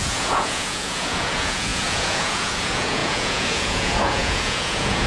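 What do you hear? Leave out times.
High-pressure washer jet blasting a hauled-out boat's hull, a steady loud hiss of spray that washes off barnacles and loose blue bottom paint.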